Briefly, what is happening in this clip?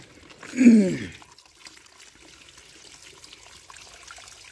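Thin stream of tap water trickling and splashing into a plastic basket while toy vehicles are rinsed by hand.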